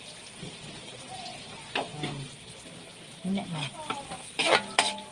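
Sliced onions and garlic sizzling gently in an aluminium wok over a lowered flame, while a metal spatula stirs them. The spatula scrapes and knocks against the pan about two seconds in, then several times in quick succession near the end, the loudest sounds here.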